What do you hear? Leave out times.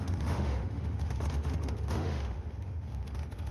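Drag racing V8 dragster engines at the starting line.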